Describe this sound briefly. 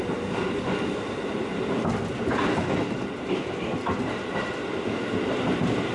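Ride noise inside a JR 211-series electric train on the move: a steady rumble with the clickety-clack of wheels over rail joints.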